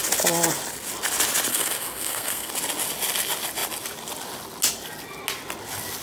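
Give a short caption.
Plastic bag of flour crinkling and rustling as it is handled and opened over a bowl.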